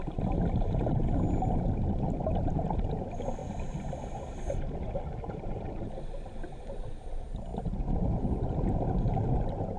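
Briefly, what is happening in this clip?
Scuba diver breathing through a regulator underwater.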